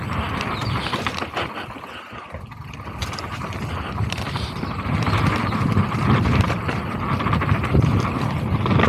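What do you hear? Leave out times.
Mountain bike descending a dry dirt singletrack: tyres rolling over dirt and roots, with the bike rattling and knocking over the bumps.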